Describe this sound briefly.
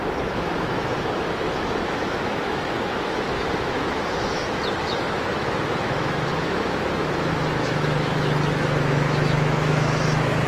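Outdoor ambience.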